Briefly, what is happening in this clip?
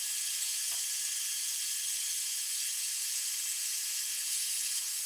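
Propane torch burner running in a small firebrick forge, a steady hiss.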